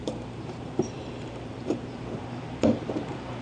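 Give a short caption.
Scattered light clicks and knocks of small objects being handled.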